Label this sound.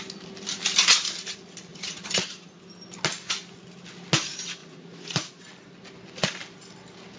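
hammer on glass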